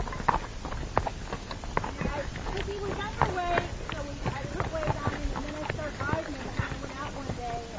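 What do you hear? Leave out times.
Horse hooves clopping at a walk on a dirt trail, Tennessee Walking Horses, under people's voices talking through much of the time.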